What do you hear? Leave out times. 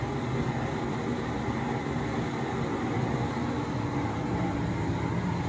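High-pressure propane burner under a large boil pot running at full flame: a steady, deep rushing roar that sounds like a jet engine.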